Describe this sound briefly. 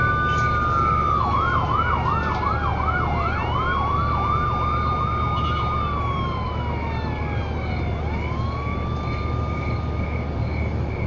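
Police sirens, two or more at once, with long wails that rise and fall slowly and a stretch of fast yelping sweeps, over a steady low hum.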